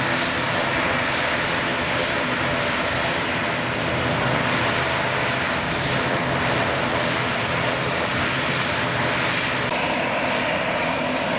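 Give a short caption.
ATR 72 twin turboprop's engines and propellers running as it taxis, a steady drone with layered tones.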